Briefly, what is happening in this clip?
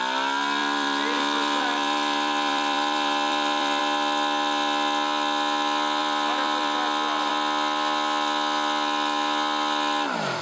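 Saito FA-200R3 three-cylinder four-stroke glow radial engine turning a propeller at high power on a test stand.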